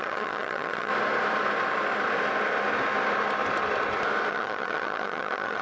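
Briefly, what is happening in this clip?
Metal lathe running under power while a threading tool takes cutting passes on a steel shaft for Acme threads: a steady mechanical hum with a few held tones.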